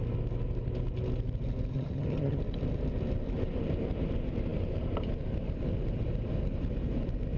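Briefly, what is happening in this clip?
Car engine running under load with tyre and wind noise, heard from inside the cabin at track speed: a loud, steady low rumble.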